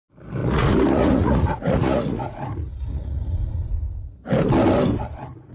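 The MGM studio logo's lion roar: a lion roaring three times, the first two back to back, a low rumble, then the third near the end, fading out.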